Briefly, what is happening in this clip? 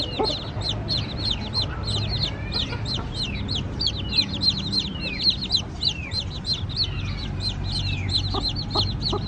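A group of young chicks peeping: a rapid, continuous stream of short, high peeps that each slide downward in pitch.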